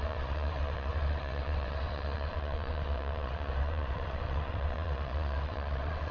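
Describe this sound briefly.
Distant airliner jet engines running steadily across the airfield: a low rumble under a faint, steady whine.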